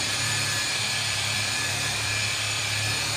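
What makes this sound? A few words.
rotary polisher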